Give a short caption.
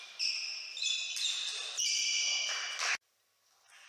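Table tennis rally: a string of sharp pocks as the ball is struck by bats and bounces on the table, each ringing on in the hall.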